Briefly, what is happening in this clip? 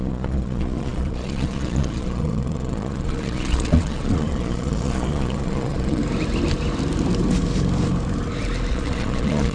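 Boat motor running steadily at trolling speed, a constant hum under wind and water noise.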